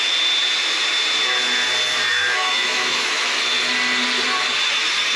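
Cordless angle grinder running at full speed with a steady high whine, its disc cutting through the cardboard of a box.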